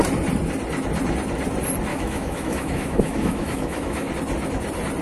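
Steady rumble and rush of wind and choppy water around a small boat at sea.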